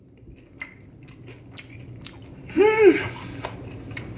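Crunchy chewing of a mouthful of crisp deep-fried tilapia: a run of short crackling crunches, about four or five a second. About three seconds in comes a brief voiced sound that rises and falls in pitch.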